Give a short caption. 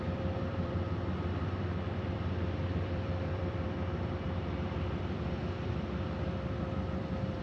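Diesel-electric freight locomotive running steadily as it hauls a train of tank wagons.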